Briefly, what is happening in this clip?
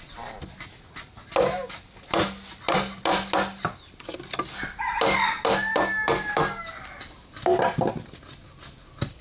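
Irregular chopping, a blade striking a wooden board stroke after stroke, with chickens calling in the background.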